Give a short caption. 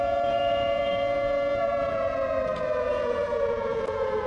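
Civil defense warning siren wailing.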